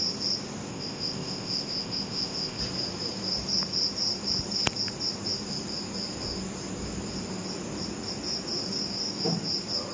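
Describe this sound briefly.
Crickets chirping in a fast, continuous pulsed trill that swells and fades in stretches.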